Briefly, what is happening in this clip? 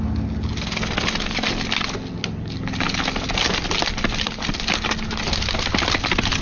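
Rapid, irregular clicking and rattling over a low steady hum.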